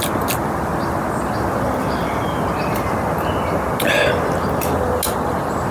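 Mouth sounds of a person tasting beer: a few soft lip smacks and small clicks over a quiet steady background hiss, with one sharper click near the end.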